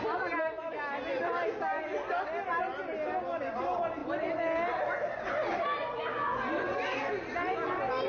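Group chatter: several people talking over one another at once, with no single voice standing out.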